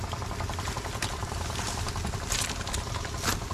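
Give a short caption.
A small engine drones steadily at a low idle throughout. Over it come scattered clicks and knocks of live crawfish and a trap being handled in a plastic crate.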